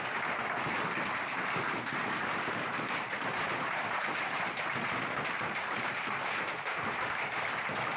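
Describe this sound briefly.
Hail pelting down in a severe hailstorm: a loud, dense, steady clatter of countless hailstones striking the ground and surroundings.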